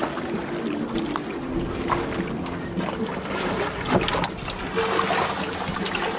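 A small wooden rowing tender being rowed: oars knocking in their rowlocks and dipping into the water in repeated short strokes, with a tune playing underneath.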